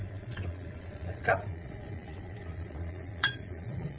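A spoon scooping thick tomato sauce from a glass jar into a small steel saucepan, with a faint click early and one sharp clink about three and a half seconds in, over a low steady hum.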